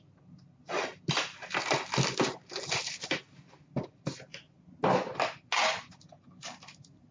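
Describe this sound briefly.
Upper Deck hockey card packs being torn open from their tin, the wrappers crinkling in irregular rustling bursts, with the cards handled in between.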